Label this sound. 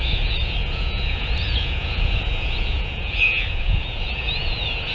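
birds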